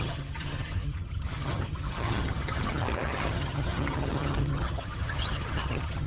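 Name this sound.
wind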